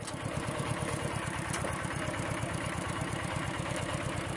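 Kubota two-wheel walking tractor's single-cylinder diesel engine running steadily with an even, rapid beat while it pulls its trailer.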